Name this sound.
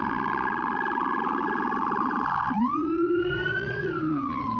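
siren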